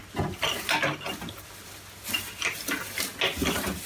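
Small handling sounds of scissors and a plastic bag on a cardboard box: scattered light clicks and rustles, with one sharper knock near the end.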